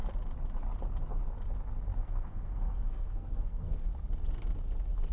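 A vehicle driving on a dirt road, heard from inside the cab: a steady low rumble of engine and tyres, with a few faint ticks.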